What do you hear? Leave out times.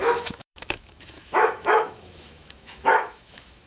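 Dog barking over and over in runs of two to five barks, separated by short pauses. The barking breaks off abruptly and starts again a few times.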